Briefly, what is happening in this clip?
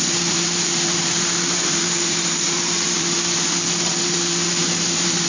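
Gravity-feed compressed-air spray gun hissing steadily as it sprays primer onto car bodywork, with a steady low hum underneath.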